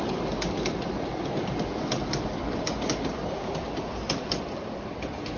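LGB G-scale model train rolling along brass track with a steady rumble, its wheels clicking over the rail joints, the clicks mostly in quick pairs as each two-axle truck crosses a joint. The sound fades a little near the end.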